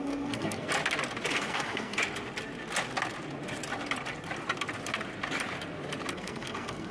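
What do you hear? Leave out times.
Rod table hockey in play: quick clicking and rattling of the metal control rods turning and sliding the plastic players, with sharp knocks of the puck against players and boards.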